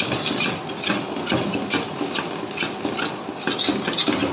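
Wire whisk scraping and beating against the bottom and sides of a stainless steel pot as boiled rice in milk is mashed for kheer, in repeated rasping strokes about two a second.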